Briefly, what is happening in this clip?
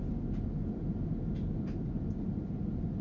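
Steady cabin noise inside a Boeing 787 in flight: an even, low drone of the engines and the air rushing past the fuselage.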